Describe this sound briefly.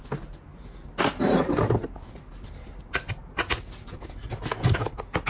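Claw hammer tapping rapidly on the ends of steel staples in a particleboard drawer side.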